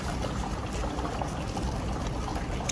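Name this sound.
capybara chewing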